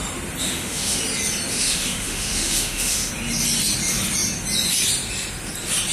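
Birds chirping in short, repeated high calls over a steady low outdoor rumble.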